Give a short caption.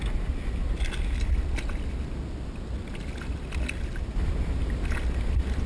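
A hooked fish splashing at the water's surface right beside a kayak, in a few short bursts, over a faint low rumble.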